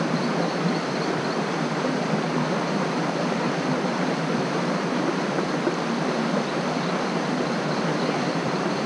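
River water running over a small rocky cascade into a pool, a steady rushing noise.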